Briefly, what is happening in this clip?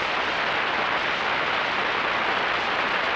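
Steady, even hiss with no distinct events.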